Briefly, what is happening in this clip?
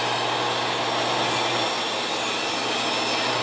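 Table saw running and ripping a wooden board along its fence.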